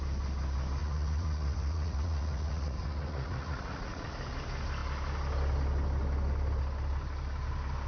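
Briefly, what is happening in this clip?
Sterling Acterra service truck's diesel engine idling steadily.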